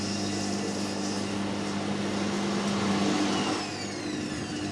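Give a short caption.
Haier top-load washing machine's motor humming as it churns an overloaded load of towels on the wash agitation.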